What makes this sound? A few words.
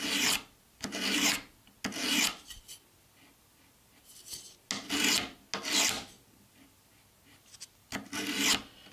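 file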